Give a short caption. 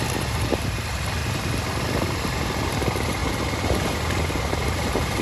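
A vehicle travelling along a paved road: a steady low rumble of motion and tyres, with wind buffeting the microphone.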